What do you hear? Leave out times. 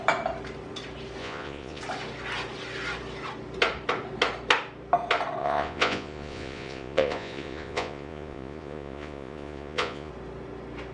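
Kitchen clatter.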